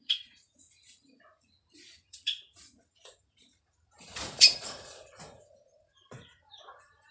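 White Java sparrows giving short, high single chirps a second or two apart in a cage, with a louder burst of noise about four and a half seconds in.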